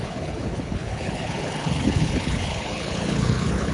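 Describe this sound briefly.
Street traffic: motor scooters and cars passing close by, engines running.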